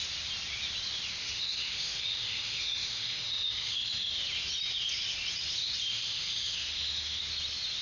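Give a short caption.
Dawn chorus of many songbirds singing at once: a dense, continuous mix of high chirps and trills, over a faint low hum.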